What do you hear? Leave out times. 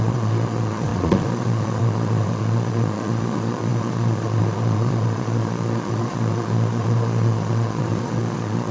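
Steady low mechanical hum of a fan or motor running.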